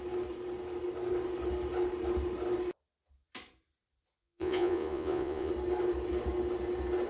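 KitchenAid stand mixer running at a steady speed with a constant motor hum, its beater creaming softened butter in the steel bowl. The sound drops out for about a second and a half midway, then resumes unchanged.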